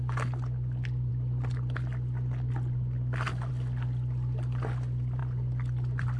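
Steady low hum of the mothership's running machinery, with scattered small splashes and water slaps against the hulls.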